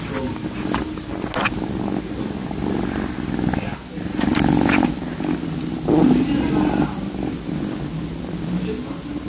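Siamese cats purring, a steady low purr up close. A single sharp click about one and a half seconds in is the loudest sound, and brief louder noises come around the middle.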